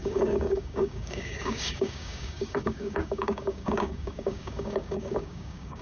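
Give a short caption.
Irregular light metallic clicks, knocks and a short scrape as cast-iron and steel parts of a lathe apron's half-nut and cam assembly are turned and fitted by hand, over a faint steady hum.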